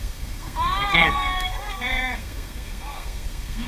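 A distant person's voice calling out: a drawn-out call that rises and falls in pitch, then two short calls near the end, too faint and far off to make out words.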